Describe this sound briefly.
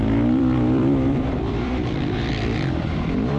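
Competition vehicle engine revving hard and dropping off again and again, its pitch rising and falling with each burst of throttle through the run.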